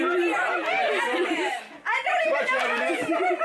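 A roomful of people talking over one another, excited voices overlapping, with a short lull about one and a half seconds in.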